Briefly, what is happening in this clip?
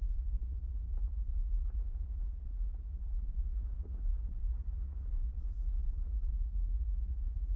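Jeep Wrangler JL Rubicon driving along a dirt trail: a steady, loud low rumble of the vehicle in motion.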